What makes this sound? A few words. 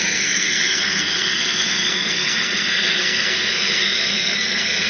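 aircraft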